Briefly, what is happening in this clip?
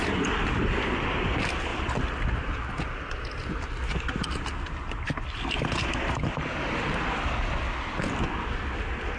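Steady rush of sea and wind on a rocky shore, with wind buffeting the microphone, and scattered clicks and knocks from feet and hands on wet stones.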